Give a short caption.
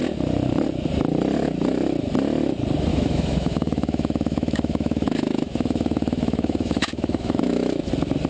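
Off-road motorcycle engine running on a trail ride, its pitch rising and falling with the throttle, with frequent short knocks and rattles from the bike over the bumps.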